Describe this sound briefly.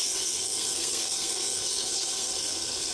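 A chorus of insects, such as cicadas, shrilling in the trees.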